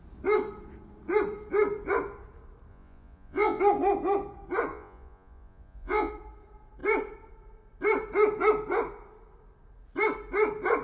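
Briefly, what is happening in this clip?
A dog barking repeatedly.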